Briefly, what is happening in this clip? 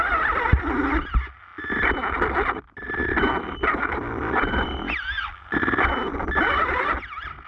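HPI Savage Flux RC truck's brushless electric motor and gears whining in throttle bursts, with several short pauses and a few brief rising pitches, while its tyres and chassis scrape and knock over stones.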